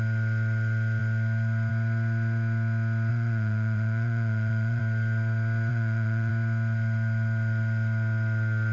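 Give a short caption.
Electric motor and propeller of a HobbyZone Super Cub RC plane in flight, heard up close from a camera mounted on the plane: a loud, steady buzzing drone at constant cruise throttle.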